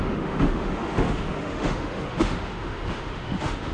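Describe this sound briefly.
Heritage steam train.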